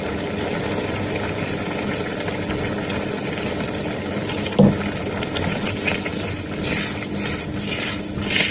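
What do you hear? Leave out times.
Spatula stirring tteokbokki and beef brisket through simmering sauce in a wok, with wet sloshing and scraping and a few sharp knocks of the spatula against the pan.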